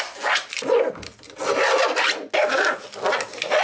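Clear plastic drawer organiser trays scraping and rubbing against each other and the drawer bottom as they are shifted into place, in a series of short scrapes.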